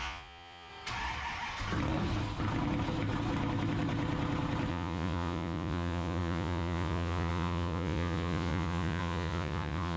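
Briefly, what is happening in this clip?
Turbocharged Hemi V8 being started for the first time: the starter cranks it briefly, with a short break.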